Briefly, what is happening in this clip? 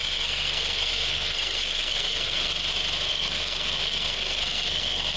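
Vibrating coffee bean sorting sieve running steadily: a low motor hum under a continuous high rattle of green coffee beans travelling over its stainless steel wire mesh screens.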